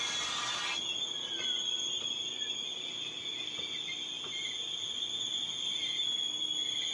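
Steady high chirring of crickets over the low rumble of railway passenger coaches rolling past. A rushing hiss stops abruptly about a second in.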